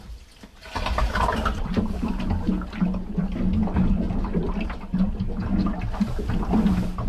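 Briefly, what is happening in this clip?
Water pouring and gurgling into a caravan's fresh-water tank from a large plastic water jug.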